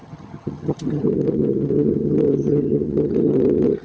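Wind buffeting the microphone: a steady low rumble that starts about a second in, with a few faint clicks over it.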